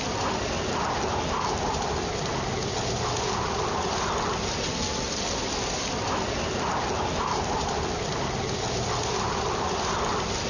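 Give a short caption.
Steady hiss of falling water, like a waterfall or heavy rain.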